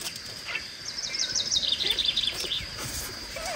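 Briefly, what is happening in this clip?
Very young kitten mewing.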